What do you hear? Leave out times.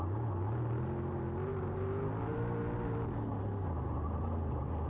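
Dirt late model race car's V8 engine heard from inside the cockpit under racing load.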